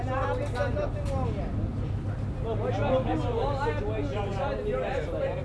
Brooklyn, Bedford Avenue.
A conversation about a bike parking spot.
By JM Charcot.